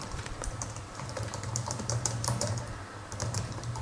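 Typing on a computer keyboard: a quick, irregular run of keystroke clicks over a steady low hum.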